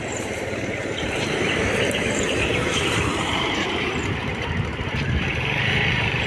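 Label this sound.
vehicle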